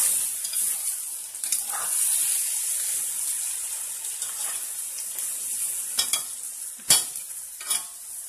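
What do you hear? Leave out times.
Chopped ash gourd frying in oil in a wok, sizzling steadily while a spatula stirs and scrapes it around the pan, with occasional sharp scrapes and knocks against the pan.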